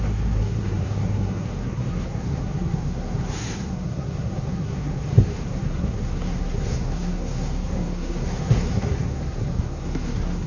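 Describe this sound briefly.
Low engine hum and rumble heard inside the cabin of a BMW X6 creeping through muddy ruts, with a few sharp thumps as it goes over the rough track.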